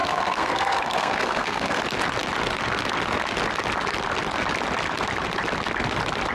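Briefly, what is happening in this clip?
An audience applauding, many hands clapping steadily.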